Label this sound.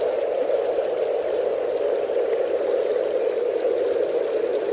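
running water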